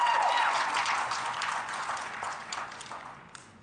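Audience applauding, with a few voices calling out at the start, fading away steadily to near silence just before the end.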